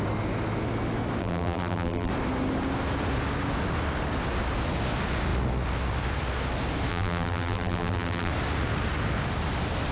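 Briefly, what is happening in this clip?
Bajaj Pulsar 125's single-cylinder engine running hard on a full-throttle top-speed run, with heavy wind noise on the microphone.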